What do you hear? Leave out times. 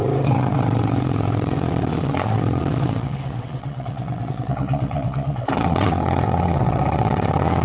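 2017 Harley-Davidson Road Glide Special's Milwaukee-Eight V-twin pulling through the gears on the road.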